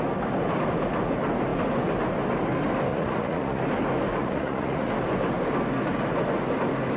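Train passing on the rails: a loud, steady running noise of wheels and carriages.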